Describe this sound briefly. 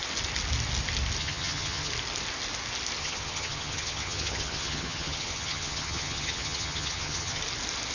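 Steady heavy rain falling on a street and roofs.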